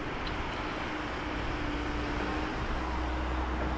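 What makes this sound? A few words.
truck beeper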